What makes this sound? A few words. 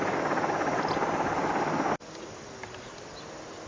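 helicopter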